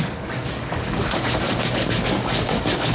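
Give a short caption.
Duvet and sheets rustling and scuffing as a miniature poodle digs and burrows under the covers.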